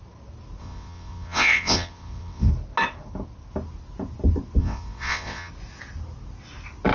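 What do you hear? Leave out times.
Short clicks and taps in small clusters: plastic makeup packaging handled over a glass baking dish.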